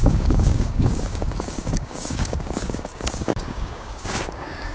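Footsteps crunching in snow as a person walks at a steady pace, about two steps a second.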